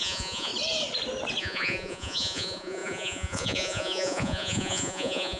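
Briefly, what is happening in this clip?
Small birds chirping and twittering, many short calls overlapping throughout.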